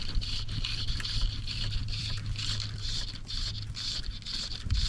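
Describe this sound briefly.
Small waves lapping and slapping against a flats skiff's hull in an irregular patter, over a steady low hum.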